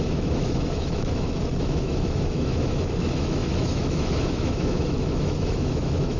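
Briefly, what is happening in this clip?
Canadian-built Class M4 diesel-electric locomotive running steadily at speed, its engine drone mixed with the rush of the moving train.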